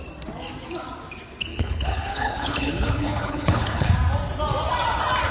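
A ball bouncing on a sports hall floor during an indoor game, with a few sharp impacts and shoe squeaks. From about one and a half seconds in, several voices shout over it, all echoing in the hall.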